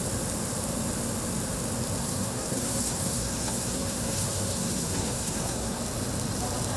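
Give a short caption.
Beef sizzling steadily on a hot cast-iron cauldron lid, a constant high hiss over a low steady hum.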